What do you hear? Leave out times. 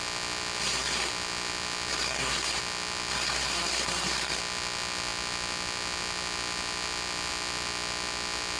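Steady electrical hum with hiss, unchanging throughout, with no other sound: the noise floor of an old silent film's audio track.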